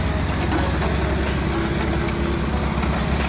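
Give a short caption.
Heavy truck engine running steadily with a low, pulsing rumble.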